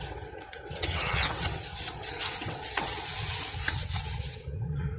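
Paper pages of a picture book being turned by hand, a series of papery swishes and rubs, loudest about a second in.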